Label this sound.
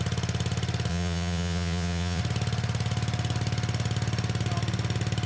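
engine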